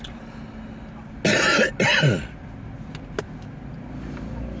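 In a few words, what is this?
cough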